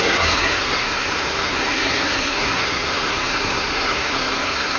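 Mitsubishi Lancer X engine fitted with an open cone air filter, its revs dropping back after a blip and settling to a steady idle about half a second in.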